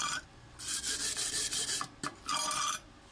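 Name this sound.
chipping hammer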